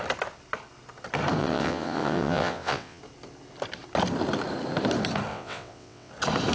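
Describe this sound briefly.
Skateboard wheels rolling back and forth on a plywood mini ramp.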